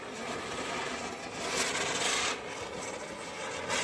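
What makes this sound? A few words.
firework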